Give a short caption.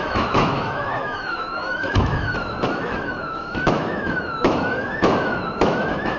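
Fireworks going off: a rapid run of sharp bangs and crackles.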